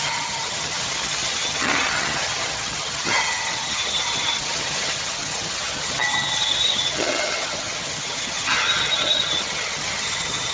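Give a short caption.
CNC thread-cutting machine for gas cylinders at work: a steady hiss with frequent short, high metallic squeals and scattered knocks.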